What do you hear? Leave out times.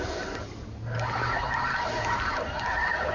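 Fishing reel being cranked in two spells as a hooked toadfish is wound up to the surface, over wind and water noise.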